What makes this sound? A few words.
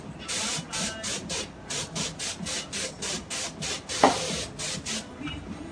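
compressed air can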